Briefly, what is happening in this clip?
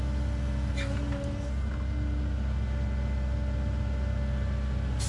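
Cat 309 mini excavator's diesel engine and hydraulics running steadily, heard from inside the operator's cab while the arm and bucket work, with a tone that wavers in pitch.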